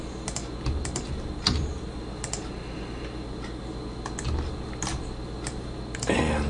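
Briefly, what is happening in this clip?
A handful of scattered clicks from a computer mouse and keyboard as nodes are placed and dragged, over a faint steady hum.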